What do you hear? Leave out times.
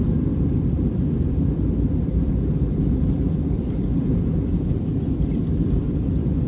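Boeing 737-800 at takeoff thrust, heard inside the cabin over the wing: a steady, loud, low rumble of the CFM56 engines and the runway roll as the jet accelerates and lifts off.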